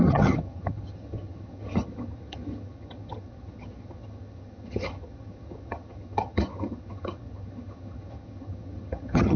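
Handling noise as a shipping box is opened: a short scraping rustle at first, then scattered faint crinkles and taps, with a few louder ones near the end.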